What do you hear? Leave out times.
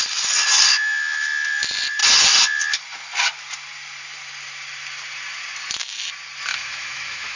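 MIG welder welding a steel engine-mount bracket.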